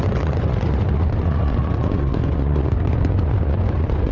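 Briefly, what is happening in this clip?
Delta IV Heavy rocket's three hydrogen-fuelled main engines at liftoff and climb.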